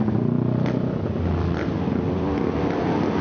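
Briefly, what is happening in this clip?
Several racing motorcycle engines running hard as a pack laps the track, their pitch rising and falling with each throttle change through the corners.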